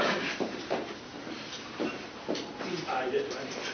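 Indistinct background talk of people in a room, with a few short knocks and clatters of handling, one near the start, one about a second in and one about two seconds in.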